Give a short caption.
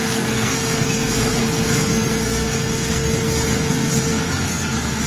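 ROBO-1 automatic stone-polishing machine running, its spinning abrasive pad grinding across wet Takine granite slabs with a steady hiss and hum.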